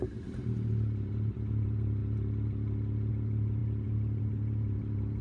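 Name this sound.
car exhaust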